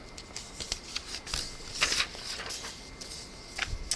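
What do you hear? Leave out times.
Paper worksheet being turned and moved on a desk.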